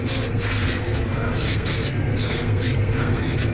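Cotton cloth rubbing over wet ceramic wall tile by hand in quick, irregular wiping strokes, faint and scratchy.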